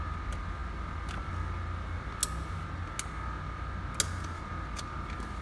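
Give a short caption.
A steady low hum with a thin steady whine inside a car's cabin, with scattered light clicks and rattles of a car key being handled.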